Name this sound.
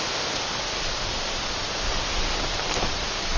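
wind in trees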